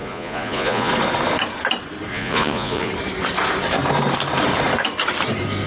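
Garment-workshop sounds: scattered clicks and knocks, then about five and a half seconds in a sewing machine starts running with a steady hum.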